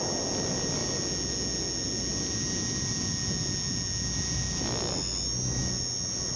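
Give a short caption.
Onboard sound of a radio-controlled aircraft in flight: a steady, high-pitched motor whine over rushing wind noise that swells and fades.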